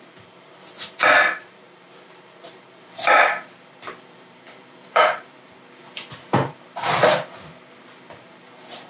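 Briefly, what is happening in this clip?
Chef's knife cutting through a red cabbage and onto a wooden cutting board.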